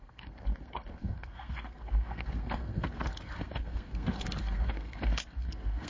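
Seawater splashing and sloshing close to a GoPro at water level on a bodyboard, with wind rumbling on the microphone. The splashing gets louder and busier about one and a half seconds in, ending in spray breaking over the camera.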